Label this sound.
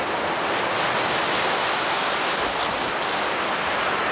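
sea waves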